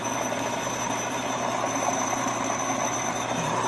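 Electric motor of a bench oil friction-wear test rig running steadily with an even hum.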